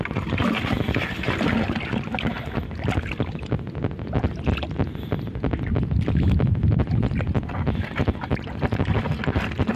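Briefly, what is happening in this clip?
Shallow seawater sloshing and splashing around someone wading through it, with frequent small clicks and knocks.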